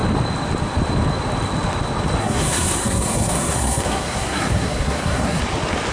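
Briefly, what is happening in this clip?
Wind buffeting the microphone of a camera on a moving mountain bike, a steady low rushing with the rolling noise of the tyres on paved and dirt paths.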